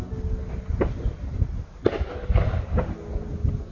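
Distant fireworks going off: several sudden bangs spaced about a second apart over a low rumble.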